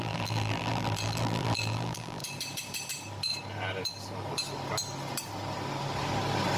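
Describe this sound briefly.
A plate and a metal spoon clink and tap against a frying pan as chopped red chilies are scraped off into the chicken.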